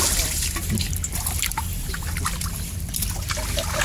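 Small splashes and drips of water in an aluminium basin holding live marble gobies, scattered irregularly over a steady low rumble.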